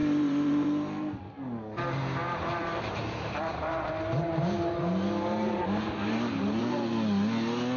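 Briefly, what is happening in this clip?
BMW 3 Series race cars, one after another, driven sideways through a hairpin: engines revving up and down with the throttle, with tyres squealing. The sound breaks off abruptly a few times as one car gives way to the next.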